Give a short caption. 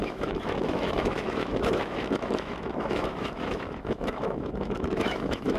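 Wind rushing and buffeting over the microphone on the deck of a moving ferry, with the ship's low rumble underneath.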